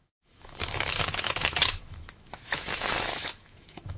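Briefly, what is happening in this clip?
Tarot deck being riffle-shuffled.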